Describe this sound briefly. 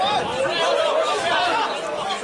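Several people's voices talking and calling out over one another: chatter from people at an amateur football match.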